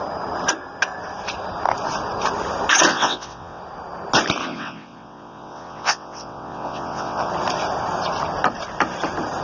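A single shot from a Greener Police Gun Mark III single-shot 12-gauge shotgun, firing a 2¾-inch lead target shell at a thrown clay, about four seconds in. A sharp clatter comes about a second before it, and scattered clicks of gun handling come before and after.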